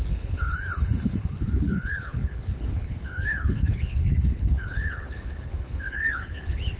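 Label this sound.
bird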